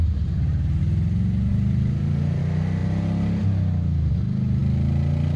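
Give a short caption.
Suzuki Carry pickup's engine heard from inside the cab while accelerating through the gears.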